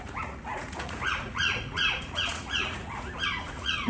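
Newborn puppies crying: a string of short, high-pitched, falling squeals, about two a second. They are hungry and crying for their mothers.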